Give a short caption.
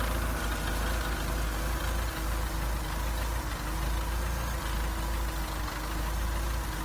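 A Mercedes-Benz CLK 230 Kompressor's supercharged 2.3-litre four-cylinder engine idling steadily, with a faintly wavering whine over the low rumble.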